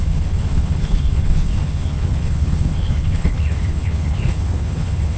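Steady low rumble of wind on the microphone, with a few short, faint bird chirps in the middle, including a quick run of them.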